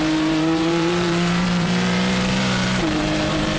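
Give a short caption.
Porsche 718 Clubsport's flat-six engine, heard from inside the car at full throttle.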